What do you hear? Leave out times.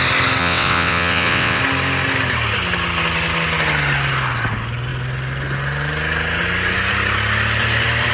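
Holden VY Commodore's engine revving hard through a skid on grass, the rear wheels spinning in their own smoke.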